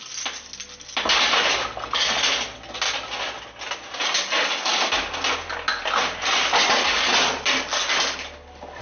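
Coins clattering and jingling as a hand scoops them out of the full coin box of a coin-operated laundry machine: a dense run of metallic clinks starting about a second in and dying away near the end.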